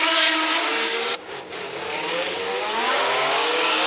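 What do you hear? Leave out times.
1977 Formula One cars racing past one after another, the Cosworth V8 among 12-cylinder engines. The engines rev high and drop away with each gear change and corner.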